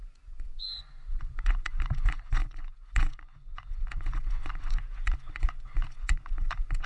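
Helmet-mounted camera jostled as a lacrosse player moves: a steady low wind rumble with a quick run of knocks and rattles from footfalls and gear. A brief high-pitched whistle-like tone sounds about half a second in.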